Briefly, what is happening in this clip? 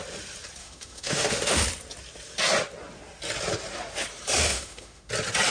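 Steel shovels scraping across a concrete floor and scooping wet gravel mix by hand, in repeated, irregular strokes with the gravel rattling off the blades. Two shovellers work at once, so the strokes overlap.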